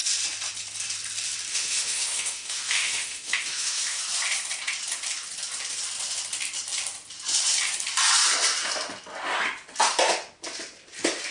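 Small rainbow beads rattling in a small clear cup as they are shaken and tipped out into a bowl. The rattle runs almost unbroken for about seven seconds, then comes in several shorter bursts.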